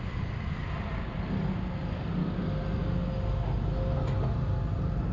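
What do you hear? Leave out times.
Steady road traffic noise.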